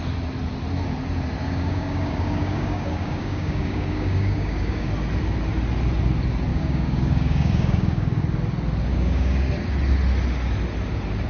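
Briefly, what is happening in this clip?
Road traffic on a city street.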